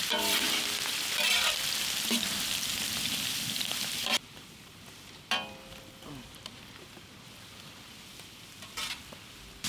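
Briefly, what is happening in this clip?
Onions, green chillies and curry leaves sizzling in hot coconut oil in a pan, stirred, with a few metal scrapes against the pan.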